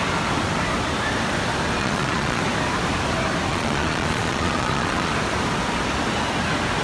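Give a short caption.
Steady wash of water noise from an indoor water park's pools and water features, with faint children's voices in the background.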